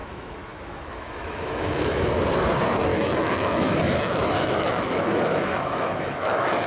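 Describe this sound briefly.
Jet noise from a Saab JAS 39 Gripen's single Volvo RM12 turbofan as the fighter flies its display.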